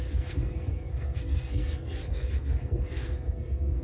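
Repeated hand-scrubbing strokes on a washing machine's surface, stopping about three seconds in, over a steady low rumble.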